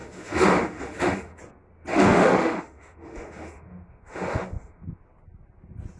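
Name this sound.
hands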